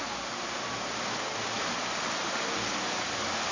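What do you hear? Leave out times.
Fountain jets splashing into a large pool: a steady, loud rush of falling water.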